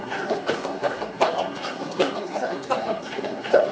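Close-up eating sounds: a mouthful of fish chowder taken from a spoon and chewed, with irregular small wet mouth clicks about two a second.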